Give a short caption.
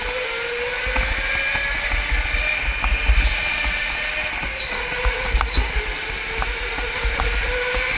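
Go-kart motor heard onboard, its pitch rising as the kart accelerates along the straights and dropping at each corner, several times over, with wind buffeting the microphone.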